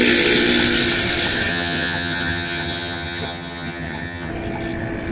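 Cab noise of a loaded Scania R440 truck at highway speed: the low, steady hum of its DC13 inline-six diesel under road and wind hiss. The sound fades gradually as the driver lifts off the accelerator.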